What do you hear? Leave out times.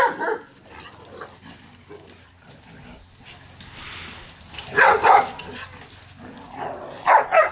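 Leonberger dogs barking during rough play, in several short bursts of barks with quieter pauses between them.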